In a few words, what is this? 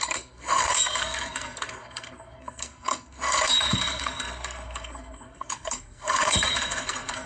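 pull starter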